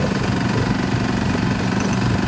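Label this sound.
boat engine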